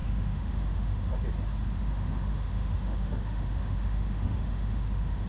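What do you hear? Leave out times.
Steady low rumble of a vehicle travelling along a wet street, engine and tyre noise heard from on board.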